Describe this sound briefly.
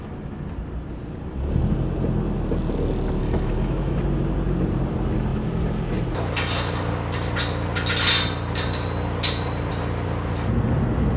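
A vehicle engine running steadily, heard from inside the cab.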